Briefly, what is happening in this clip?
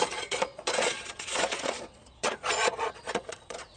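Thin metal panels and grate of a Fennek folding grill clattering and clicking as they are stacked and fitted back into its flat case.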